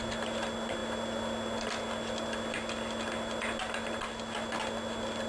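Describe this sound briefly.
Irregular light clicks and taps from hands handling the metal and plastic fittings of a homemade pneumatic burst-disk airgun, with a faint steady hum underneath.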